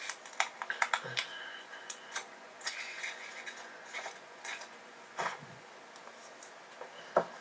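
Scattered clicks, taps and knocks of things being handled close to the microphone, with a few duller knocks now and then.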